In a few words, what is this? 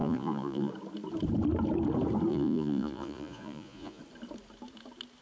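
scuba bubbles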